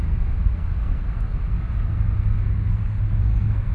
慈濟醫院花蓮院區, Taiwan - walking
walking, Aircraft flying through, Environmental sounds, birds sound
Binaural recordings
Zoom H4n+ Soundman OKM II + Rode NT4